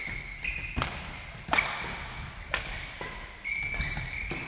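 Badminton rally: rackets strike the shuttlecock with sharp cracks about once a second, about five hits in all, with shoes squeaking on the hall floor between them.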